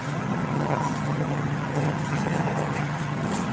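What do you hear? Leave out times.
Footsteps of a person and a dog walking over grass scattered with dry leaves.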